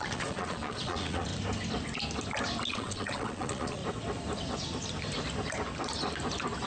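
Hand squeezing and swishing in a plastic bucket of water, working shrimp paste into solution: irregular small splashes and drips.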